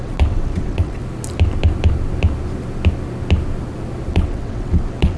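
Stylus tip tapping and clicking on a tablet's glass screen during handwriting: soft, sharp clicks at an irregular pace of about three a second.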